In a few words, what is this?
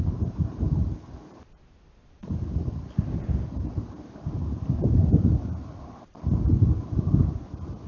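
microphone noise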